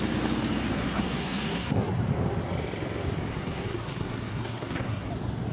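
Kick scooter's small wheels rolling on an asphalt path, a steady rumble. Its hiss drops away about one and a half seconds in and a quieter rumble goes on.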